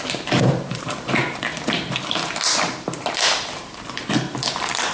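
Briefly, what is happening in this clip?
Fluffy slime filled with plastic vase-filler beads being squeezed and stretched by hand in a glass bowl: wet squishing with sharp air-bubble pops and clicks in irregular clusters.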